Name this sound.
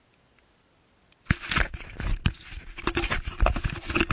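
footsteps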